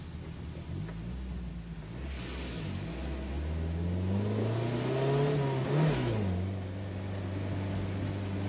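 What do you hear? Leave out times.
Toyota Corolla AE86's engine heard from inside the cabin while driving.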